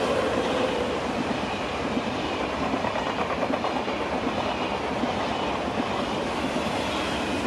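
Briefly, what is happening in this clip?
TGV high-speed trains running along the tracks: steady wheel-on-rail noise with clatter over the rail joints and thin whining tones that shift in pitch.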